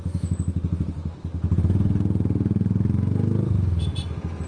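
Yamaha Byson's single-cylinder four-stroke engine running at low revs in stop-and-go traffic, opened up for about two seconds in the middle and then eased back off.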